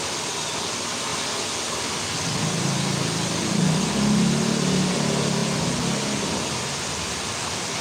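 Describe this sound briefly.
Handheld hair dryer blowing a steady rush of air while hair is being blow-dried.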